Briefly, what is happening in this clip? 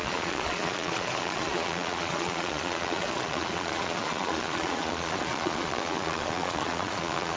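River water flowing in a steady, even rush.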